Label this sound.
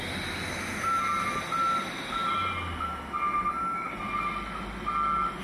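reversing alarm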